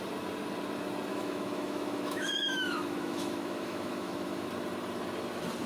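A Ragdoll kitten gives a single high meow, about half a second long, rising then falling in pitch, a couple of seconds in. A steady low hum runs underneath.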